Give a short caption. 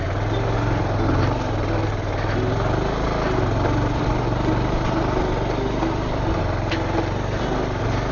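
Small motorcycle engine running steadily under way on a rough road.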